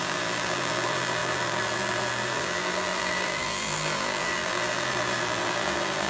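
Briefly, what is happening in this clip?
14-inch abrasive chop saw with a red cut-off wheel spinning.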